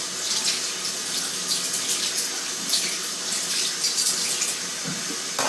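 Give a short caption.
Kitchen tap running steadily into a sink during hand dishwashing, with light clinks and scrapes of utensils being washed.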